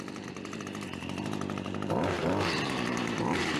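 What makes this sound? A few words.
string trimmer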